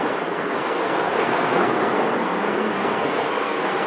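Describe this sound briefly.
Small sea waves breaking and washing up a shallow sandy shore right at the water's edge.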